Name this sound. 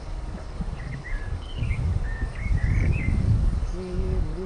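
bird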